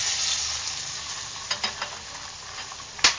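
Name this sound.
sizzling tempering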